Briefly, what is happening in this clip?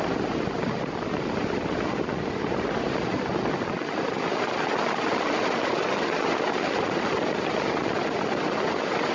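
Six-blade Mondial 40 cm, 140 W electric fan running at maximum speed.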